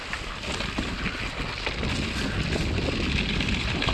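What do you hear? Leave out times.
Mountain bike rolling fast down a dirt singletrack: wind rumbling on the action camera's microphone, tyres on the dirt and scattered light knocks and rattles from the bike.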